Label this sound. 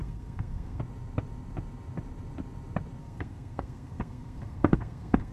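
footsteps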